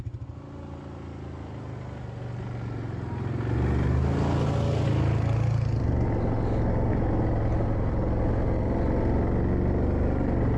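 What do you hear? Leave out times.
A Yamaha Grizzly 700 ATV's single-cylinder engine running while riding a forest trail.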